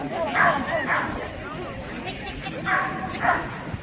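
A dog barking in four short barks, in two quick pairs about two seconds apart, while running an agility course.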